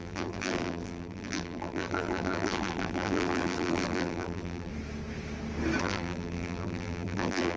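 Hydraulic excavator engine running steadily, with knocks and clattering as its bucket works the rock face and loose stone and dirt rattle down the slope. The sharpest knocks come about half a second in and near the end, with a long stretch of clatter in between.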